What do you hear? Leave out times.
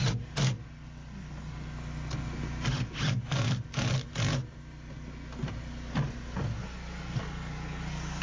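A steady, low engine drone runs throughout.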